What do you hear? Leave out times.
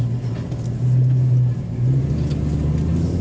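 Land Rover Discovery's Rover V8 engine running under load while driving a rough dirt track, its revs rising and falling with the throttle.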